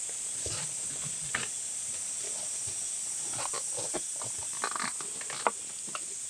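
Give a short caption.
A steady, high-pitched insect chorus of crickets or cicadas runs throughout.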